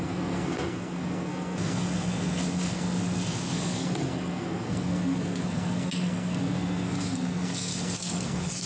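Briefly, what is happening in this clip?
A steady low mechanical hum throughout, with scattered clicks and scrapes of a metal spoon on an iron tawa as a chana dal puri is pressed and turned.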